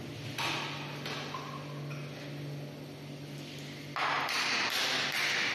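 Small chrome tap being worked by hand into its fitting on a tiled ledge: a steady low hum, then from about four seconds in a run of loud, harsh scraping, hissing sounds.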